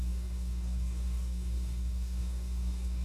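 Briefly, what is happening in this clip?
Super 8 film projector running: a steady low motor hum, unchanging throughout.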